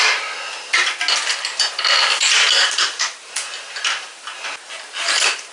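Metal roller chain clinking and rattling in irregular bursts as it is handled against the sprockets and frame of a motorized bicycle while its alignment is checked.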